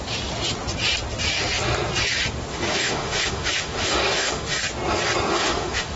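Gillette SuperSpeed double-edge safety razor scraping through lathered stubble on the second pass: many quick, short, faint scratching strokes, about three a second.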